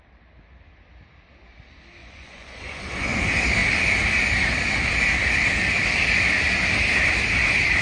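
Tokaido Shinkansen N700-series train passing at high speed. Its steady rushing noise, with a strong high hiss, builds about two and a half seconds in and stays loud.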